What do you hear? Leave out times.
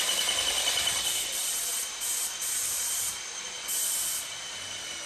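Paint sprayer spraying paint onto drywall.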